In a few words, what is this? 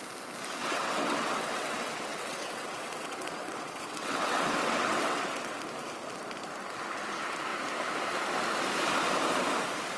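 ocean waves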